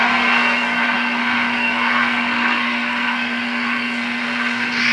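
Standing steam locomotive No. 40 giving off a steady hiss over a constant low hum. The hiss grows louder and brighter about five seconds in.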